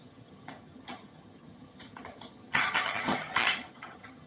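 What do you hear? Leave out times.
Kitchen cupboard being opened and shut.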